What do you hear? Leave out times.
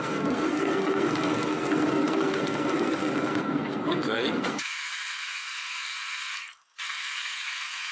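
TSB 20 metal lathe running while the tool cuts bronze stock: a steady machine whine under the scraping of the cut and falling chips.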